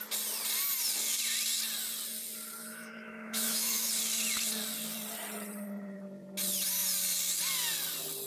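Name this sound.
power drill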